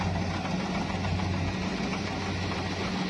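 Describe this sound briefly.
Rice combine harvester's diesel engine running steadily under load with the rattle of its header and threshing drum as it cuts flattened, lodged rice.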